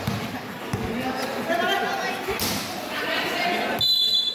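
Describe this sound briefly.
A basketball bouncing on a hard court as it is dribbled.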